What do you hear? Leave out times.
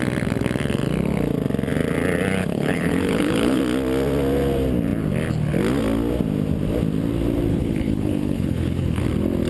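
Dirt bike engine on a motocross track, heard from the rider's helmet camera, revving up and down over and over as the rider accelerates and backs off, with rushing noise over the microphone.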